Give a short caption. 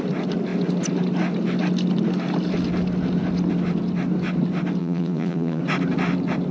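Small waves lapping against a paddleboard, with wind on the microphone and a steady low hum.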